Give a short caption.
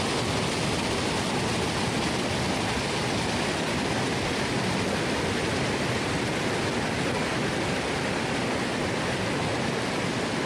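Steady rush of fast-flowing creek water, with no other sound standing out.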